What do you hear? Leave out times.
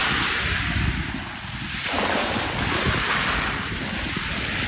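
Gusty wind buffeting the microphone.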